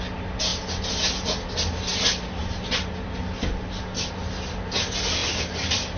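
Soft, irregular rustling and brushing sounds, one or two a second, over a faint steady hum.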